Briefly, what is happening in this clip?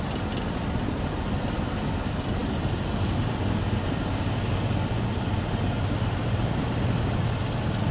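Heavy diesel engine of a wheel loader working under load as it pushes a dead KAMAZ log truck. It is a steady low drone that grows gradually louder as the machines come closer.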